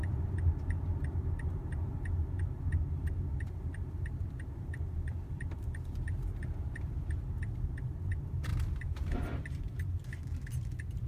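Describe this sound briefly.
Steady road and engine rumble inside a moving car's cabin.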